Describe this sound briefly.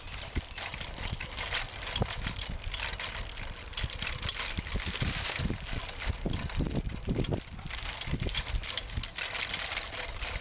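Bicycle ridden over rough park ground: irregular rattles, clicks and low bumps, with handling noise from a camera held while riding.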